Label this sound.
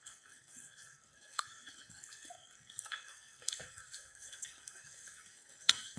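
waterfall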